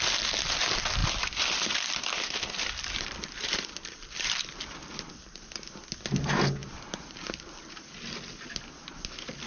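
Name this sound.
dry leaves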